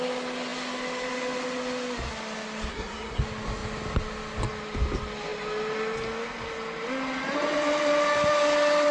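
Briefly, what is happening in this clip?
Brushless motor of a Traxxas Spartan RC boat (a 1600kV 4082) whining at speed.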